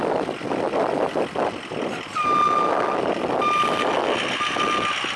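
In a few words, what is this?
backup alarm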